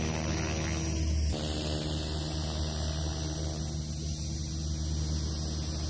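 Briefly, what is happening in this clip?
Electric RC helicopter, a JR NEX E6 550, in flight: rotors and motor making a steady buzzing hum that changes with its manoeuvres.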